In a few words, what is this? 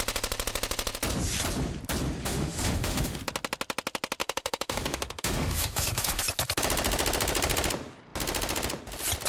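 gunfire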